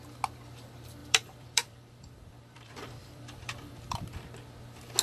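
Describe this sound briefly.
Empty plastic water bottles clicking and crinkling as a puppy pushes its head among them after kibble in a plastic kiddie pool: a dozen or so sharp, irregular clicks.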